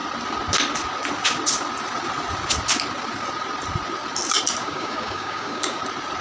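Eating raw hog plum: short crisp bites and wet chewing clicks at irregular intervals, the loudest pair about four and a half seconds in. A faint steady high-pitched hum runs underneath.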